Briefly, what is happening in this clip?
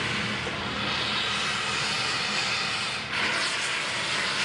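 BR 9F 2-10-0 steam locomotive getting under way with its cylinder drain cocks open.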